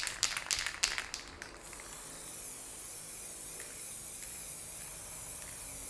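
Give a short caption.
Aerosol spray-paint can hissing steadily as paint is sprayed onto a plywood panel.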